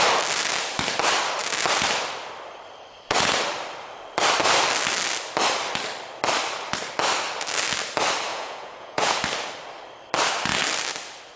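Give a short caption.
Hardcore Pyro Assassin series 'Scorpion' consumer firework cake firing a string of about a dozen shots at uneven spacing. Each shot ends in a sudden aerial burst with a crackling tail that fades.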